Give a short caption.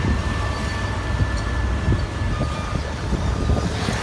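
Heavy diesel dump truck engines running at low speed, a steady low rumble.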